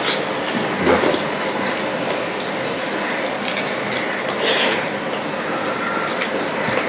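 Fingers pressing and gathering curry-soaked rice on a steel plate, giving soft wet squishing, with a few short sharp clicks now and then.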